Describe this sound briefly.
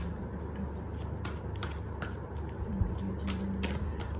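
A tarot deck being shuffled and handled by hand: irregular crisp clicks and snaps of the cards.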